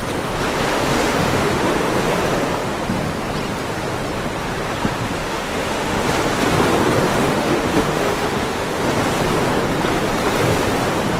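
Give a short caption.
Ocean waves washing against a pier, a stock water-ambience track.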